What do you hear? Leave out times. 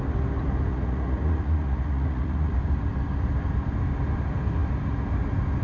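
Turboprop engines and propellers of a Bombardier Dash 8 Q400 heard inside the cabin while taxiing onto the runway: a loud, steady drone with low propeller tones.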